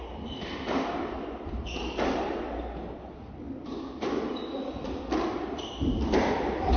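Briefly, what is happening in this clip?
Squash rally.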